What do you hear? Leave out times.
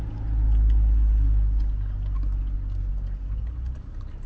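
Raccoon chewing a dog biscuit: faint, scattered crunching clicks.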